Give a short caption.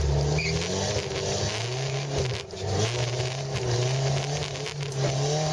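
Volvo 240's engine heard from inside the cabin, revving up and down repeatedly as the car is driven hard over rough field ground, with occasional knocks.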